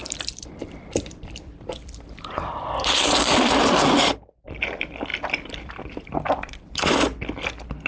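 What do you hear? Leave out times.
Close-miked eating of seafood jajangmyeon (black bean noodles): wet chewing and smacking throughout.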